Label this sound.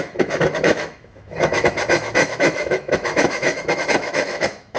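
file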